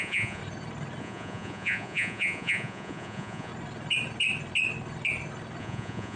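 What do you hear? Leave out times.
Yellow-vented bulbuls (trucukan) chirping: short clusters of two to four notes.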